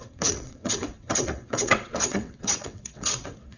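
Ratcheting wrench clicking in short back-and-forth strokes, about two to three a second, as the 5/16 bolt on the vapor canister's metal bracket is loosened.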